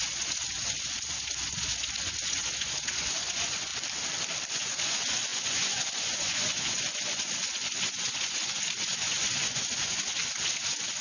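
A heavy downpour falling steadily on paved walkways, trees and hedges, making an even, constant hiss.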